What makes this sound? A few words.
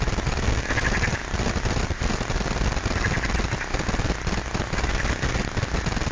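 ambient noise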